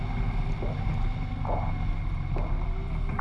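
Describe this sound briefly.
Adventure motorcycle being ridden at speed: a steady low engine drone with road noise and a few brief higher-pitched surges.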